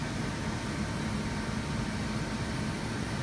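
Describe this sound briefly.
Paper machine running at production speed, about 810 m/min making 80 gsm paper: loud, steady machine noise with a low hum and several faint steady whines.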